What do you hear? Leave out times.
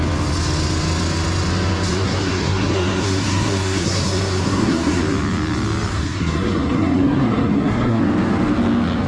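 Motocross dirt bike engine under race load, revving up and down again and again as it is throttled and shifted around the track.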